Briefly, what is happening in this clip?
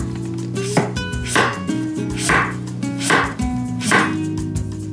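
Kitchen knife cutting through a raw carrot onto a wooden cutting board.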